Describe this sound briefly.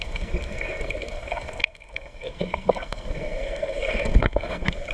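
Water sounds of snorkelling.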